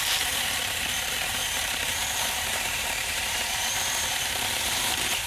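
EnBrilite cordless battery-powered mini chainsaw running at full speed, its chain cutting into brush stems. It starts abruptly, runs steadily with a high whine, and stops near the end.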